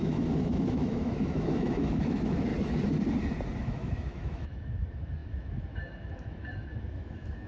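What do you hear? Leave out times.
Amtrak electric passenger train approaching and running through the station at speed, with a steady whine as it nears. The rumble and clatter of the passing cars follows.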